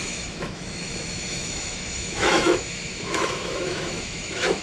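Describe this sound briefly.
A plastic putty knife scooping white PVA wood glue from a jar and scraping it along the edge of a plywood panel.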